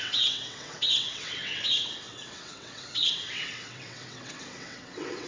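Young desi chickens peeping, a string of loud, high calls that fall in pitch, coming about every half second at first and then more sparsely.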